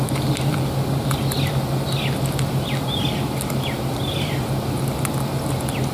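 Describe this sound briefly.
A steady low hum runs throughout.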